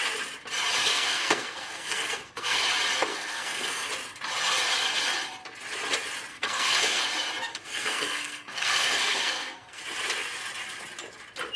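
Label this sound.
reel mower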